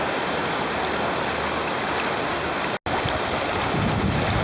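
Steady rush of flowing floodwater in a street. It breaks off sharply about three seconds in, then returns, with wind buffeting the microphone in low gusts near the end.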